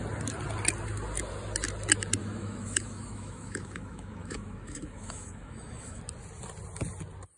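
Handling noise from a phone held against a hand and knit sleeve: a steady low rumble with scattered clicks and scratches. It cuts out abruptly near the end.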